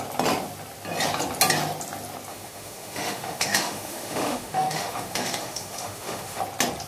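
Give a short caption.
A flat spatula scraping and knocking irregularly against a kadhai while bori (sun-dried lentil dumplings) fry in hot mustard oil with a sizzle. The strokes come thick and uneven.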